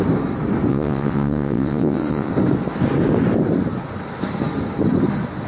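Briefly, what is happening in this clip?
Handheld gas torch burning with a rough, gusting roar as it heats a heat-shrink sleeve over a pipeline field joint.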